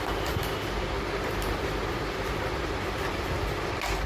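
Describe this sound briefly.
Steady hum of an electric fan running in a small room, with a few sharp clicks and handling noises from scissors and cardboard food boxes being opened.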